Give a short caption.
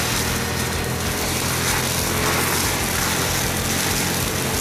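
Compact track loader's diesel engine held at steady high revs, driving a Denis Cimaf forestry mulcher head as it chews into brush and small trees. The result is a loud, unbroken machine drone under a constant hiss of shredding material.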